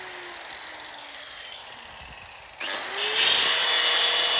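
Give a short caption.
Handheld electric circular saw cutting through plywood.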